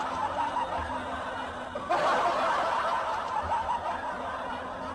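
Laughter from a crowd, of the kind dubbed into clip compilations as a laugh track. One burst eases off and a fresh burst starts about two seconds in, then eases off again.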